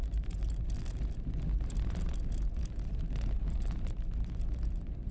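An off-road SUV driving: a steady low rumble of engine and tyres, mixed with wind buffeting the microphone.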